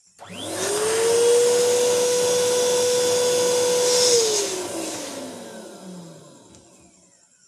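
Small electric air pump inflating a balloon. Its motor starts and climbs quickly to a steady hum over rushing air, runs for about four seconds, then is switched off and winds down, the hum falling in pitch as it fades.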